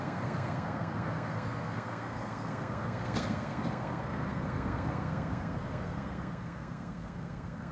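Steady rumble of road traffic with a low engine hum, and one sharp click about three seconds in.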